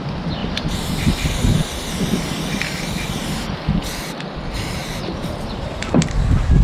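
Aerosol spray paint can spraying: one long hiss of about three seconds, then several shorter bursts, over a low wind rumble on the microphone. A sharp knock comes near the end.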